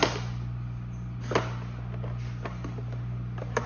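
Toy fishing-game pieces clicking and knocking: two sharp knocks right at the start, another about one and a half seconds in and one near the end, with a few fainter ticks between.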